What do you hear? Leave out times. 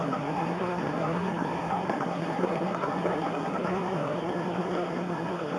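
Engine of a ride-on miniature train locomotive running at a steady hum as the train travels along the track.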